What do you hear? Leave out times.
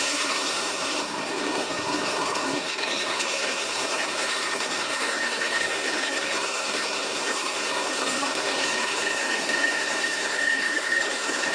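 Bandsaw running and ripping a wooden board lengthwise: a steady, loud cutting noise.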